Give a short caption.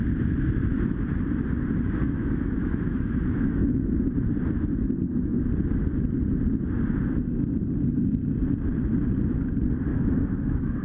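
Off-road motorcycle engine running steadily under way on a gravel trail, with brief easings of the upper noise a few times.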